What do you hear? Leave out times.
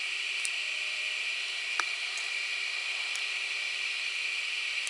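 A steady hiss with a faint low hum under it and a few light ticks.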